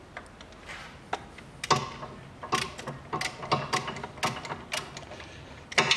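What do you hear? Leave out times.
Socket ratchet clicking in short, irregular runs as a bolt on the engine's front mount is worked.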